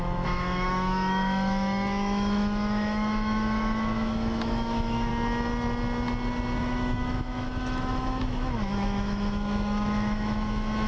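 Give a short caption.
1997 Acura Integra GS-R's 1.8-litre DOHC VTEC four-cylinder, with cold-air intake and full exhaust, heard from inside the cabin pulling at high revs on track.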